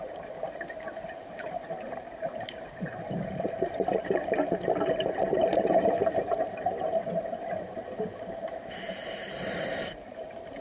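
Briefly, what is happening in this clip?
Scuba regulator breathing heard underwater.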